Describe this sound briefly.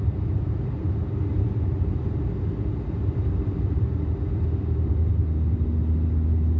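2010 Toyota Yaris 1.5-litre four-cylinder with a home-made cold air intake, heard from inside the cabin while accelerating.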